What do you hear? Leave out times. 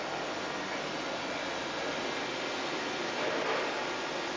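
Kitamura Mycenter 2 vertical machining center running.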